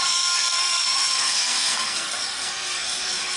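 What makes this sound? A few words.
nail drill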